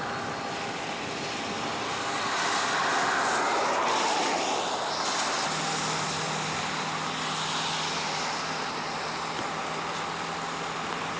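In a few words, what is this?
siren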